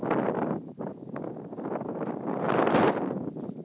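Wind buffeting the microphone, a rushing noise that swells to its loudest about three seconds in. Under it, a horse's hoofbeats thud softly on the sand arena.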